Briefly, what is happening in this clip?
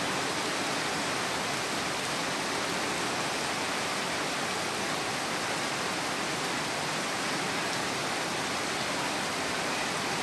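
Heavy rain falling steadily, a dense even hiss of rain mixed with running runoff water.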